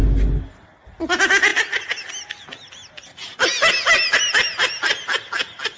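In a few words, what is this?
laughter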